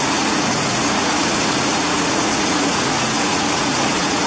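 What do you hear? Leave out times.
Big-block Chevy V8 in a dragster, running on open headers at a steady idle.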